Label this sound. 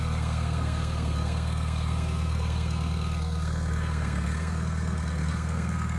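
bulldozer engine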